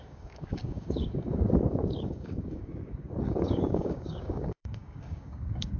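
Footsteps on gravel and handling noise on a phone microphone, with a bird giving short downward chirps about once a second. The sound drops out for an instant near the end.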